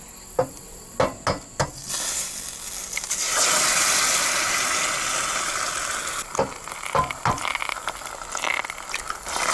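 Eggs being cracked and dropped into hot bacon grease in a frying pan: sharp taps of eggshell in two clusters, and in between a sizzle that swells as an egg hits the grease.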